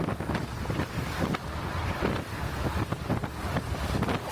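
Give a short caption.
Heavy diesel trucks going by on a highway, engines and tyres running close by.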